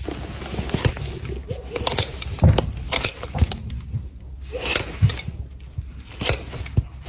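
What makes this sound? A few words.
hoof trimming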